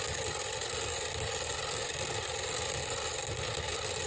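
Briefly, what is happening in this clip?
Steady motor whir from a magnetic stirrer spinning a water vortex in a glass cylinder, with a constant hum of several steady tones and no change in speed.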